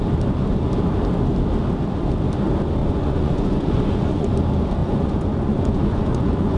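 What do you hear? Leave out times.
Steady, loud low rumble of tyre and engine noise inside a car's cabin at expressway speed, with a few faint ticks over it.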